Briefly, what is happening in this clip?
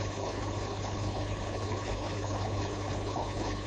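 Aquarium filter running: a steady low hum under a continuous fine crackle of bubbling water.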